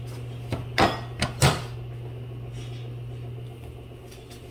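Two sharp knocks about two-thirds of a second apart, with a couple of fainter clicks around them, over a steady low hum that fades out about three and a half seconds in.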